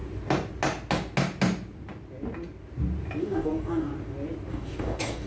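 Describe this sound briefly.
Hammer blows and metal tool clinks on a transfer case housing as it is knocked loose and split apart.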